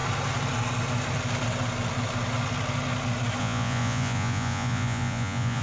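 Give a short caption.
Chevrolet El Camino engine idling steadily.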